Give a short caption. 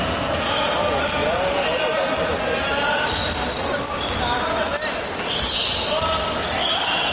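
Basketball bouncing on a hardwood court, with indistinct voices echoing in a large sports hall.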